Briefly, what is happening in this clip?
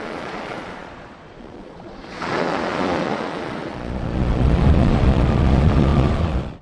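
Ocean surf washing onto a sandy beach, rising and falling as small waves break.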